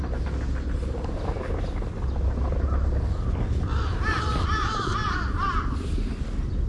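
A crow cawing in a quick run of about eight caws, starting about three and a half seconds in and lasting around two seconds.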